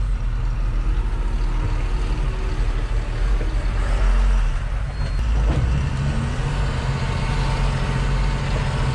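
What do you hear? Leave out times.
A tipper truck's diesel engine runs steadily, heard from inside the cab, under road noise from the rough, broken gravel road.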